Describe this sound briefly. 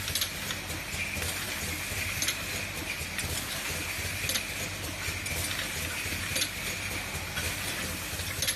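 Automatic ointment tube filling machine running: a steady mechanical hum and hiss.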